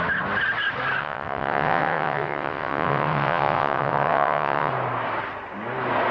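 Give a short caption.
Ford Sierra rally car's engine revving hard and dropping back again and again as it lifts and changes gear through a slide. Loud tyre and gravel noise runs under it.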